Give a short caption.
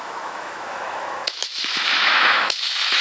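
Rifle shots fired at a group of feral hogs.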